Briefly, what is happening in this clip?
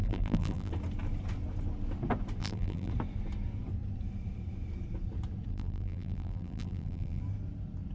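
Vehicle engine and road rumble heard from inside the cab while driving slowly, with scattered light clicks and knocks.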